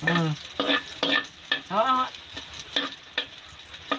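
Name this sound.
wok stirring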